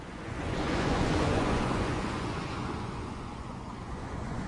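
Ocean waves washing in: a rushing surge that builds about a second in, slowly ebbs away, and begins to swell again at the end.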